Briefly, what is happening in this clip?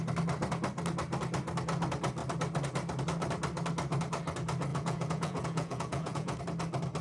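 Afro-Paraguayan Kamba Cua hand drums played loud and fast in a dense, unbroken rhythm, the strokes following each other without pause.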